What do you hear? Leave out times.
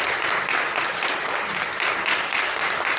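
A moment of near silence.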